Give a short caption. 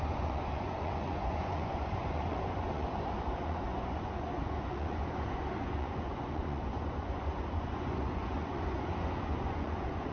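Running noise of a Tokyo Metro 17000 series electric train heard inside a passenger car in a tunnel: a steady, loud rumble of wheels on rail.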